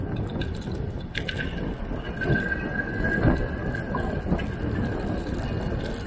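Bicycle riding along a concrete path, heard from a bike-mounted camera: steady tyre and road rumble with wind on the microphone, a thin steady high whine over it, and a few short knocks.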